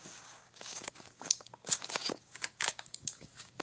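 Irregular clicks and knocks of close handling, as the small plastic and metal parts of a Beyblade spinning top are picked up and moved about. The clicks come thickly from about a second in.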